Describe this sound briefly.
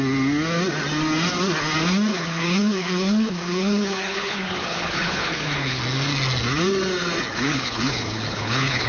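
Honda motocross bike engine under load, revving up and dropping back over and over as the rider accelerates, shifts and brakes for turns.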